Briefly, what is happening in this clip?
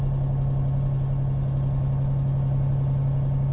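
Peterbilt 379 semi truck's diesel engine heard from inside the cab, running steadily as the truck crawls through a fuel stop lot.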